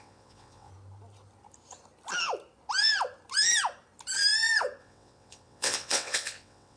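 A child's high-pitched squeals: four shrill cries in a row, each rising and then falling in pitch, followed about a second later by a quick cluster of sharp clacks.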